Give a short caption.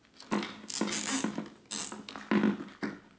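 Hands handling wiring and plastic parts on a motorcycle's front fairing frame.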